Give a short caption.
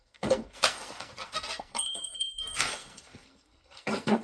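Irregular clattering, knocking and scraping of objects being handled, some strokes sharp and some drawn out.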